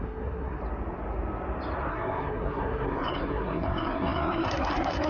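Distant HXD3C electric locomotive and its passenger coaches approaching on the rails, a low rushing rumble that grows steadily louder. Faint high repeated tones and a short clatter of ticks join in the second half.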